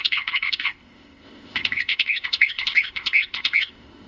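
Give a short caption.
Female yellow-vented bulbul (trucukan) calling.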